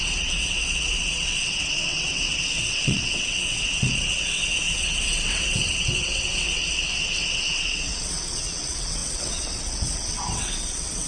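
Steady, faint, high-pitched buzzing drone made of several tones, the lowest of which cuts off about two-thirds of the way through. A few faint soft taps are heard, the marker touching the whiteboard as it writes.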